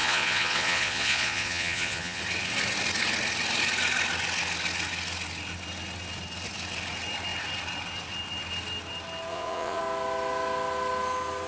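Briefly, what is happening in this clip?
Amtrak passenger train cars rolling past, with the train's diesel locomotive running as a steady low hum under the rumble of wheels on track.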